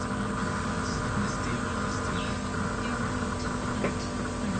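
Steady electrical hum with a faint background hiss: the room tone of a desk recording setup.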